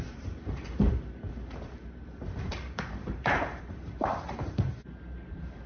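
A string of soft thumps and cushion rustles as a person bounces on and drops onto a padded sofa, about seven in all, the loudest two a little past the middle.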